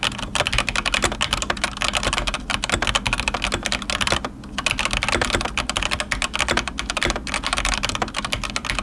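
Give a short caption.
Typing on a HyperX Alloy Elite 2 mechanical keyboard with HyperX Red linear switches: a fast, dense run of key clacks with two short pauses.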